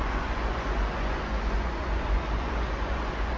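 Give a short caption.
Steady road traffic from a busy multi-lane road, cars and lorries passing, with a heavy low rumble.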